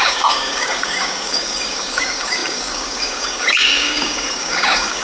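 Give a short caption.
Outdoor animal-call ambience.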